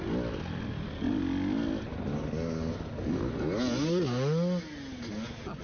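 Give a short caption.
Two-stroke KTM 250 EXC enduro bike engine being ridden off-road, revving up and down with the throttle over and over.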